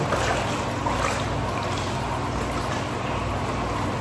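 Water sloshing and lapping in a small plastic paddling pool as a child moves through it, over a steady low hum.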